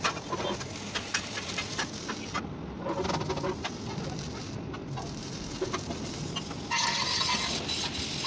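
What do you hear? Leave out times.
Arc welding crackling and hissing on a galvanized steel water-heater tank.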